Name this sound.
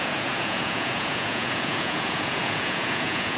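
rapids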